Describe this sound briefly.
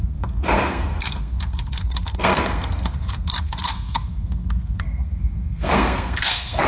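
Gunshots ringing in an indoor shooting range, about seven spread irregularly through the stretch, with small metallic clicks of rifle handling in between.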